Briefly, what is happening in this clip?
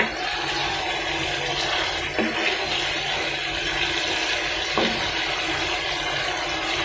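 Rohu fish pieces in masala sizzling in a non-stick wok, stirred with a wooden spatula that knocks against the pan now and then.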